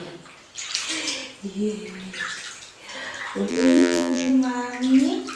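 Water splashing and sloshing in a bathtub as a baby is washed by hand. Over it comes a woman's wordless voice, ending in a long held, sliding tone near the end.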